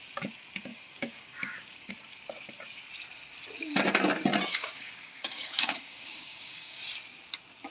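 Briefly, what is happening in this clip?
Marinated mutton and fenugreek leaves sizzling as they go into hot oil in a pan, with a metal spatula scraping and clicking against the bowl and pan.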